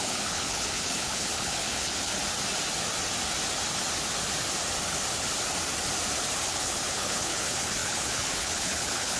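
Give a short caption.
Waterfall rushing steadily, an even unbroken noise of falling water.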